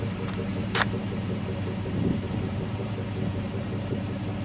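2005 GMC Yukon's V8 engine idling, a steady low hum, with two light clicks about a second apart near the start.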